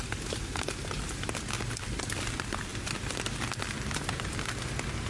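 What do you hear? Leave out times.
Heavy rain falling steadily, with many close drops striking and a low rumble underneath.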